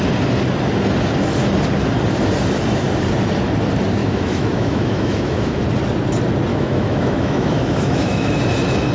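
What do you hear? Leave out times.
R142 subway cars rolling slowly past at close range, moving at reduced speed through a track work zone: a steady, dense low rumble of wheels on rail.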